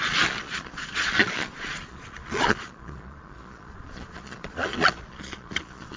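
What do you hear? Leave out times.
A series of short rasping strokes at irregular intervals, with rustling between them.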